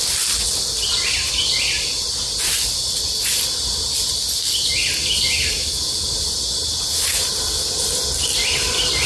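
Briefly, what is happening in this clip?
Insects in the background.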